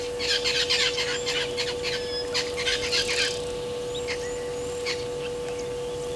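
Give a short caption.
Birds calling: short sharp chirps and little hooked whistles.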